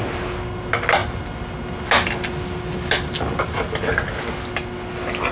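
Metal serving spoon clinking and scraping against a ceramic baking dish and stoneware plate as a portion of potato gratin is served out: a scatter of separate clinks, the sharpest about two seconds in, and a short scrape near the end.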